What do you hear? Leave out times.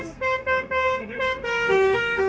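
Indonesian bus's basuri (telolet) multi-tone horn playing a tune: a long, unbroken run of short notes stepping up and down, heard from inside the bus.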